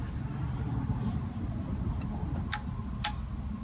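Low handling noise as a battery pack of 18650 cells is turned over, with two sharp clicks about half a second apart a little under three seconds in.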